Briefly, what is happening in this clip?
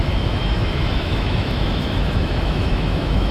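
Jet airliner engines at low taxi thrust.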